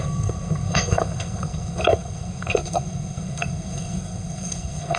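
Scattered light metallic clicks and clinks, a handful spread about a second apart, as the stacked clutch packs are pushed and turned inside a 42RE automatic transmission case, their discs working past the friction plates toward seating.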